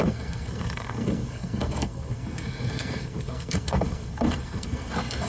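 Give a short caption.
Scattered sharp clicks and light knocks as the plastic retaining clips and metal linkage rods are worked off the inside door handle lever of a Jeep Grand Cherokee WJ's door panel, over a steady low hum.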